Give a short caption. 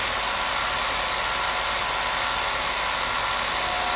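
Home-movie film projector running steadily, its motor and film mechanism making a constant mechanical noise, with a faint whine that comes and goes.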